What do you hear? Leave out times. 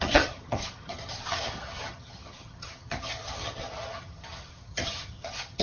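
Fine sand being worked into wet Portland cement paste in a container: a tool scraping and stirring in irregular strokes, with a few sharper knocks.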